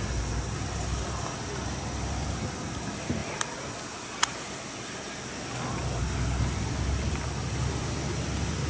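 Wind buffeting the microphone as a low, uneven rumble that eases off about halfway through and then picks up again. A faint high tick repeats about twice a second underneath, with a couple of small clicks near the middle.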